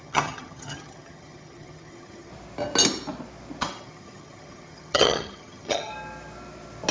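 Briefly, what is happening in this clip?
Metal pot lids being set down on aluminium cooking pots on a stovetop.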